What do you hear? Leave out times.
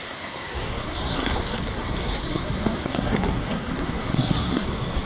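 Woodland birds chirping and singing, with a few faint snaps from twigs burning in a small steel twig stove.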